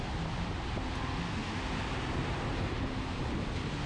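Steady wind noise on the microphone over the wash of sea surf.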